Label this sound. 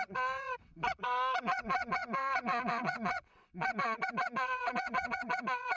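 goose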